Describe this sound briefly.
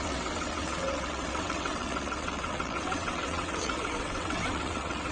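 Tractor-mounted combine harvester, its New Holland tractor's diesel engine running steadily as the machine moves slowly.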